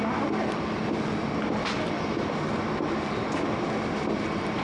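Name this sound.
footsteps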